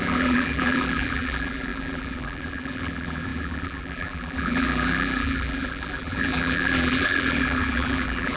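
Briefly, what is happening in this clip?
ATV engine running as the quad is ridden.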